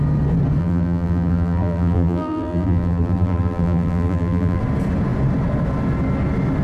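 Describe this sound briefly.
Diesel railcar running along the line with a steady engine and running drone.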